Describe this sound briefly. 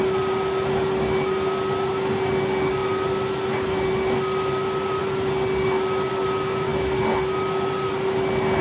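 Hoover Commercial tub vacuum cleaners running: a steady motor whine with airflow hiss as the floor tool is pushed over carpet.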